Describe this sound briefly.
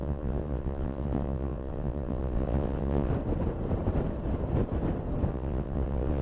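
Wind rushing over the rider's microphone while riding, with the Yamaha XMAX 300 scooter's single-cylinder engine running at a steady cruise underneath.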